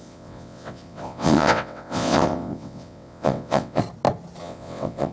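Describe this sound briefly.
A string of sharp knocks and taps on a wooden tabletop, a plastic toy pony figure being knocked and set down on the wood.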